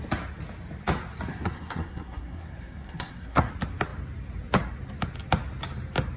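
Irregular light clicks and taps of kittens batting at and knocking about plastic cat toys, about a dozen sharp ticks at uneven intervals with the loudest a little after three and a half and four and a half seconds in.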